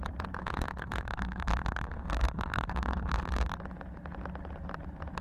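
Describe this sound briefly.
Ride noise of a bicycle picked up by an action camera: a steady rumble of tyres and wind with frequent rattling clicks over bumps.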